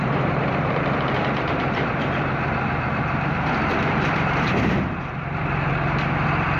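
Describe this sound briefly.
John Deere loader tractor's diesel engine running steadily under load as it pulls the flipped barn door down by a rope.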